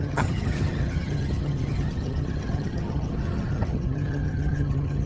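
A boat engine running steadily at idle, a low continuous rumble with a faint steady whine above it. Two light clicks come through, about half a second in and about four seconds in.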